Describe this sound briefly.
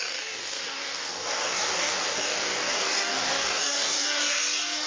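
Racing motorcycles passing one after another at speed, their engines at high revs, each engine note sliding down in pitch as the bike goes by.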